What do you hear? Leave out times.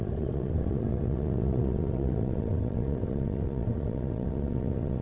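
Low rumble of a car driving, heard from inside the cabin.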